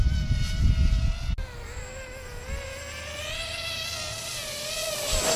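Radio-controlled model biplane's propeller whining overhead, with wind rumbling on the microphone. After a cut about one and a half seconds in, the whine slowly rises and grows louder as the plane comes in low, then drops sharply in pitch as it passes close near the end.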